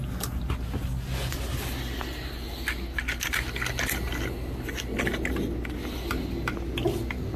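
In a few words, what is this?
turtle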